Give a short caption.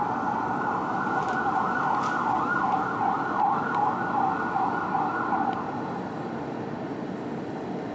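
Siren of a 2007 Spartan Gladiator fire engine responding code 3 with lights and siren. It sounds a slow wail, falling, rising and falling again.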